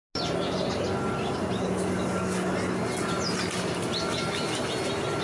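Small birds chirping intermittently in the background, short high chirps over a faint steady hum.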